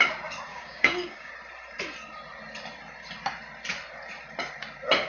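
A utensil knocking and scraping against a stainless steel mixing bowl while stirring chopped onion and pork, in irregular clicks about once a second, with the loudest pair near the end.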